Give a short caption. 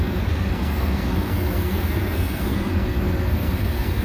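Freight cars (tank cars and covered hoppers) rolling past close by, a steady rumble of steel wheels on rail.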